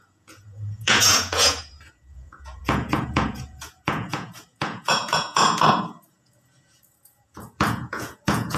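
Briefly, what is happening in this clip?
Kitchen knife chopping peeled garlic cloves on a plastic cutting board.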